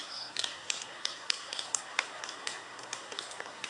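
Irregular sharp clicks and taps, several a second, over a faint steady hum, with a short high whistled note shortly after the start.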